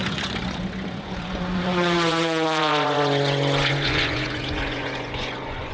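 Aerobatic propeller biplane flying past under power, its engine and propeller buzz falling steadily in pitch as it goes by from about one and a half seconds in.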